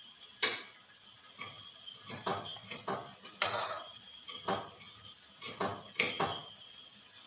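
A spoon clinking and scraping against a pot while melted crayon wax is scooped out and spooned into a clay volcano model: about ten light, irregular knocks, the loudest about three and a half seconds in.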